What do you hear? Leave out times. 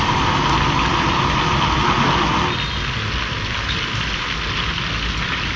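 Food deep-frying in hot oil, sizzling steadily.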